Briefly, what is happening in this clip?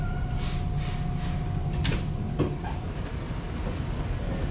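Subway train running.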